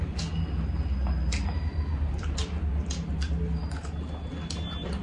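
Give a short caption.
Close-up eating sounds from two people eating rice and meat by hand: wet chewing and many short lip-smacks and mouth clicks, over a steady low hum.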